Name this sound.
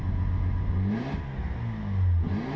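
rotary engine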